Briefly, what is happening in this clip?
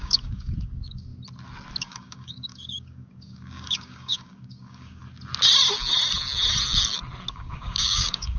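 Spinning reel being cranked to retrieve line.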